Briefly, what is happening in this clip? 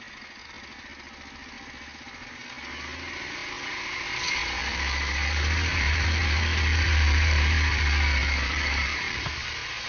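Yamaha Grizzly 700 ATV's single-cylinder engine running steadily while riding along a wet trail and through standing water.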